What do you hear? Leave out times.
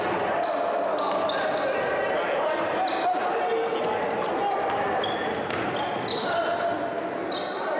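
Many overlapping voices chattering in an echoing school gym, with basketballs being bounced on the hardwood floor now and then.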